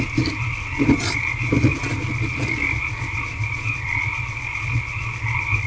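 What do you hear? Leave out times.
A chorus of frogs calling steadily, over a low, steady hum.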